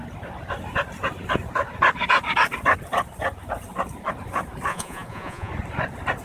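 A dog panting in quick, even breaths, about three to four a second, out of breath from a game of tug-of-war.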